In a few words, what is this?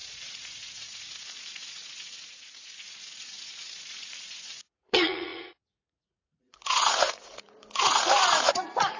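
crunching food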